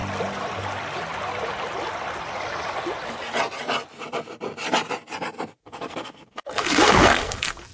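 Flowing stream water, then about three seconds of quick, irregular scratchy strokes like a pencil sketching on paper. It ends in one loud swoosh that swells and fades near the end.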